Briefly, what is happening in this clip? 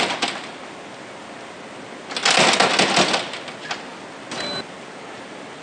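Metal-framed glass double doors rattling in their frame and latch hardware as they are tugged without opening.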